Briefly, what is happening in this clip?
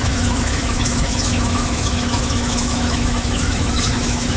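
Aquarium water bubbling and splashing steadily as a stream of air bubbles rises through the tank, over a steady low hum.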